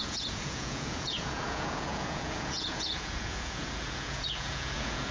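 A bird giving short, high chirps that fall in pitch, about six of them, some in quick pairs, over a steady low background rumble.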